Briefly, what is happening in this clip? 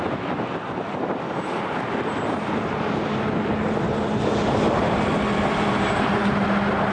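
Fire truck siren wailing: the tone climbs, falls slowly.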